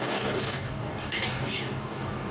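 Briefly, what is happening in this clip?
Noodles sizzling in a hot wok while a metal ladle stirs and scrapes them.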